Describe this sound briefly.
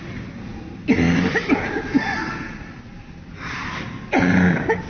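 Three short, loud vocal sounds from a person close by.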